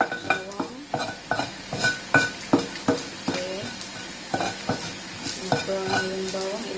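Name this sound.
spatula stirring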